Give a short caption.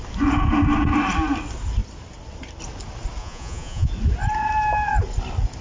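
Pinzgauer cattle mooing.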